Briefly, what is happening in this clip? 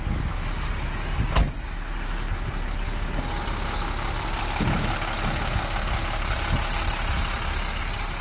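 2001 International 4900 truck's diesel engine idling steadily.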